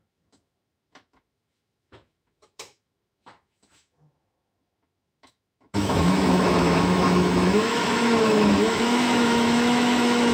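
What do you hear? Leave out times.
Countertop blender blending fruit and milk into a smoothie. A few light clicks and knocks come first.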